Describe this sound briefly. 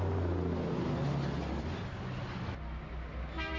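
Heavy diesel engines of semi-truck tractor units running loud as they drive down a drag strip.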